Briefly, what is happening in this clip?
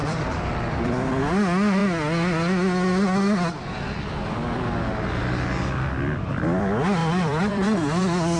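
Yamaha YZ125's single-cylinder two-stroke engine revving hard under riding.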